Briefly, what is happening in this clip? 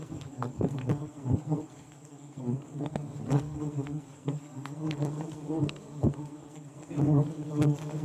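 A mass of Asian giant honeybees (Apis dorsata) buzzing around their open comb in a steady low drone that swells and fades.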